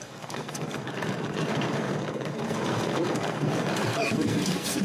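A vehicle passing on the street, its noise building steadily as it comes closer, with a few short squeaks near the end.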